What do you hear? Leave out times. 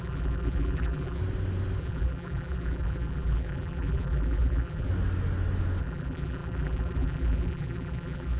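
Steady low rumble of a car cruising at motorway speed, engine and tyre-on-road noise heard from inside the cabin, with a few faint clicks.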